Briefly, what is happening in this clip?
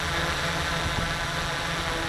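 X650 electric multirotor's motors and propellers whirring steadily in flight, heard close up from the onboard camera.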